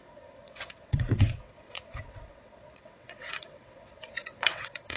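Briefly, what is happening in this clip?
Rubber bands being stretched and snapped around a smartphone to clamp a newly fitted replacement screen in place, with irregular sharp clicks and taps of the bands and fingers against the glass and the silicone mat.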